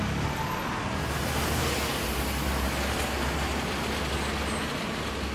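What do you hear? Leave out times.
Steady city street traffic noise, a rumble of passing cars.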